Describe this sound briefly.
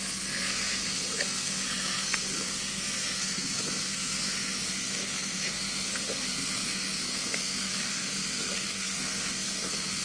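Lioness licking her fur, faint soft wet licks scattered over a steady background hiss and hum.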